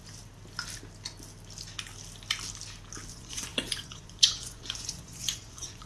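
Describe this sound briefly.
Close-up eating sounds: wet chewing and mouth smacks, with fingers squishing rice and curry on a steel plate, in many short clicks throughout.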